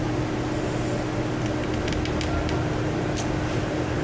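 Scissors snipping a narrow strip of cardstock to cut a flag end into it: a few faint, short snips in the second half, over a low steady hum.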